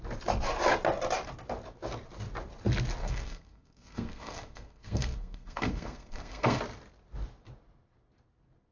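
Crinkling cellophane shrink wrap being torn off a cardboard trading-card hobby box, then the box opened and its foil packs handled. There is a sharp knock about two-thirds of the way through.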